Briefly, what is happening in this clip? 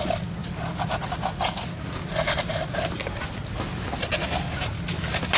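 Large knife scoring a raw red pomfret: an irregular run of short, crisp cuts and clicks as the blade slices through the skin and taps the wooden board.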